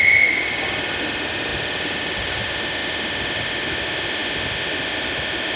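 Steady hum and hiss of a Merseyrail electric train standing at the platform, opening with a single high tone about a second long.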